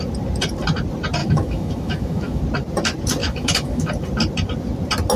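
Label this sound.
craft pieces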